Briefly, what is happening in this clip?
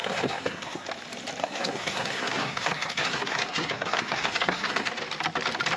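Acorns clicking and rattling in the spiked roller and wire basket of a push nut-gatherer rolled over a lawn, a dense patter of many small clicks.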